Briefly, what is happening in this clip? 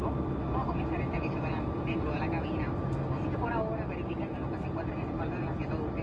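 Cabin noise of a Boeing 737 MAX 8 in flight: the steady drone of its CFM LEAP-1B turbofan, with a steady hum and a higher held whine, heard from a seat beside the engine. Voices come and go over it.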